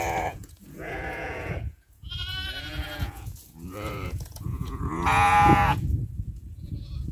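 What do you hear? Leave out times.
Flock of sheep bleating, many calls overlapping one after another with hardly a pause, each call quavering.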